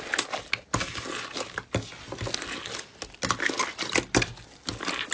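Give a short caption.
Hands pressing, squeezing and kneading soft slime, giving a dense run of irregular sticky crackles and small pops.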